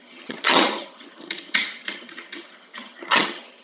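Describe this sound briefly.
Small metal fasteners and the Linq brackets clicking and knocking against the snowmobile's rear tunnel as bolts are set into the drilled mounting holes. Irregular single clicks.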